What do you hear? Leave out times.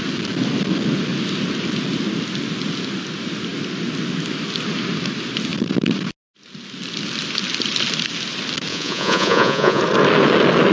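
Heavy rain pouring onto bare earth and dry grass, with thunder rumbling in the storm.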